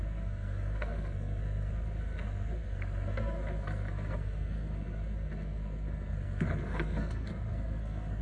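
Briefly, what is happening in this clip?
Doosan mini excavator's diesel engine running steadily under digging load, with a few knocks and scrapes as the bucket works into stony soil.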